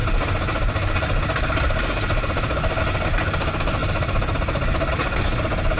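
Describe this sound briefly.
Footplate noise of the 15-inch gauge steam locomotive Green Goddess running along the line: a steady rumble and rattle of the engine and wheels on the track, with a few sharper clanks.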